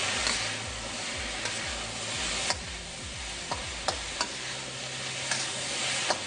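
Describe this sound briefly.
Food sizzling as it is stir-fried in a hand-hammered carbon steel wok, with a spatula scraping and clicking sharply against the wok again and again as the food is tossed.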